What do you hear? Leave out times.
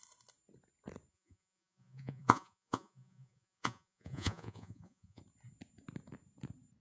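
Irregular sharp crackles and snaps as alligator clips carrying 30 volts touch a pencil's graphite rod, sparking where the clip meets the rod.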